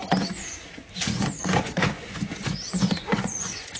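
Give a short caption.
Stiff brush scrubbing dirt from a horse's hoof sole and frog, in quick, irregular rasping strokes.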